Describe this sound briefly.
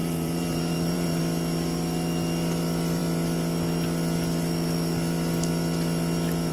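Sun Joe SPX3000 electric pressure washer's motor and pump running steadily with a strong hum, driving a sewer jetter hose to blast a clog out of a kitchen drain line.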